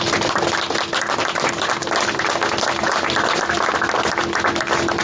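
A crowd applauding, many hands clapping densely.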